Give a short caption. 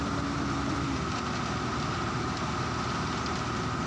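An engine idling steadily.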